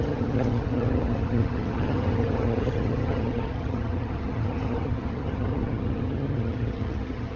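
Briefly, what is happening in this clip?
Bobcat compact track loader's diesel engine running steadily with a constant hum and low rumble as it works its bucket through dirt and rubble.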